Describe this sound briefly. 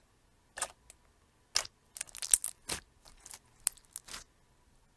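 Thick blue slime being pressed and squeezed by hand, giving sharp clicks and pops.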